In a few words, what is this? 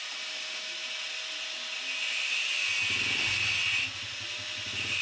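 motorcycle engine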